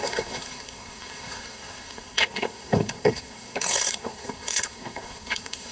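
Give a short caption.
Hand socket ratchet on an extension clicking in short spells as a bolt is turned under a minivan, with scattered knocks of tools and metal.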